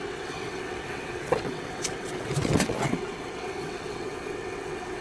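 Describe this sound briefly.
A few scattered knocks and clatters as a laptop motherboard is shifted on the bench and a tool is picked up, over a steady low hum.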